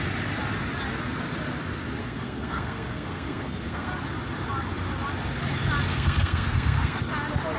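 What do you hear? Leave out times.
City street traffic.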